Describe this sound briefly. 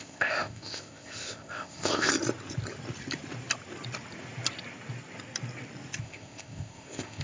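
Close-up eating of star fruit: irregular wet mouth clicks and smacks with a few short crisp crunches of biting into the fruit, over a faint steady high-pitched buzz.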